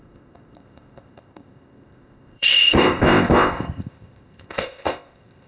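Handling of a protein-shake container: a few faint ticks, then a cluster of sharp knocks and scrapes about two and a half seconds in, and two more short taps near the end.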